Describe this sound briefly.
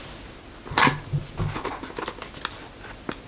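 A cardboard box being unpacked.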